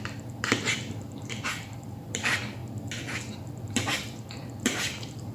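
Knife and fork clicking and scraping on a plate while cutting chicken, in short, irregular strokes about once a second.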